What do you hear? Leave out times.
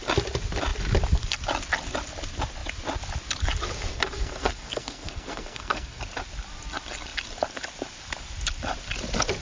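Close-up eating sounds: chewing and crunching of pounded cucumber salad with boiled eggs, with many small wet clicks and smacks. Gusts of wind rumble on the microphone at times.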